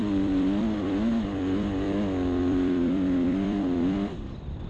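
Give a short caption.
Motocross bike engine heard from on board, revving up and down continuously as the rider works the throttle and gears around the track.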